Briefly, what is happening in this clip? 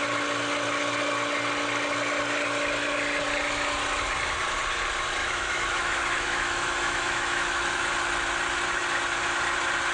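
Steady mechanical hum of air-conditioning refrigerant equipment running.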